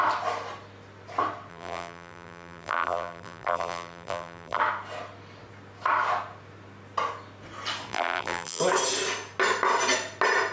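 Chef's knife chopping tomatoes on a wooden chopping board, a sharp knock with each cut about once a second. About eight seconds in it turns to a denser run of scraping and clatter as the board is tipped and the tomato pieces are scraped off with the knife into a tagine pot.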